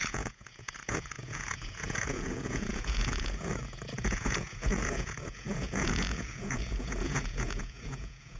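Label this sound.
skis on snow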